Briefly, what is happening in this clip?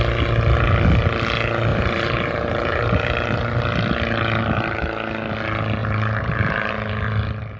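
The propeller engine of an 80% scale Fokker D.VII replica biplane (a Valley Engineering engine with reduction drive) running at full power on takeoff and climb.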